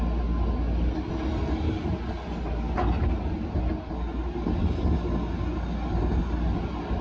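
JCB backhoe loader's diesel engine running steadily under hydraulic load as the backhoe swings back from the truck and digs into a soil pile. Two sharp clanks come a quarter second apart, about three seconds in.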